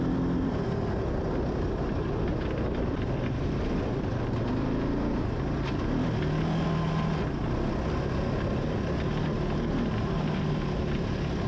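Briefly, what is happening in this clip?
ATV engine running under varying throttle while riding off-road.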